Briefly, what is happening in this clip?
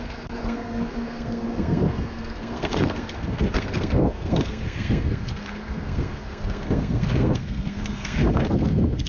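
Bicycle riding along a paved path.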